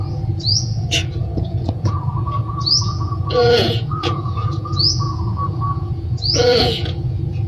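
A mating male tortoise gives two short, breathy calls about three seconds apart, the loudest sounds here. Behind them a small bird chirps repeatedly, about every two seconds, over a steady low hum.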